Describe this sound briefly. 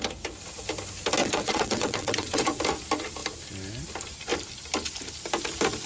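Breaded nuggets frying in hot oil in an electric deep fryer.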